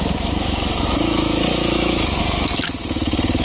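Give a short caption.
Engine of an off-road vehicle riding a dirt trail, its pitch rising and falling as the throttle opens and closes.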